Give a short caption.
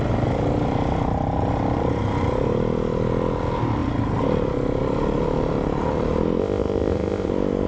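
Four-stroke trail motorcycle engine running under way.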